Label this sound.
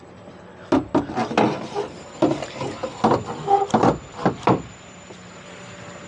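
boat deck knocks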